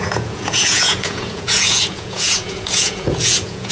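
Metal threads of a Fenix TK35 flashlight's head being screwed onto its body by hand: a run of short dry rasps, one per twist, about two a second, with a light knock a little after three seconds.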